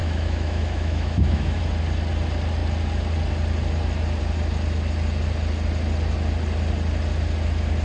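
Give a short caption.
Steady low hum of an engine idling nearby.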